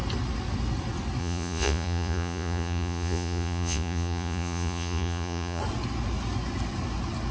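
A few light, scattered metallic clicks of hand tools working at the engine, the sharpest about one and a half seconds in, over a steady low background rumble.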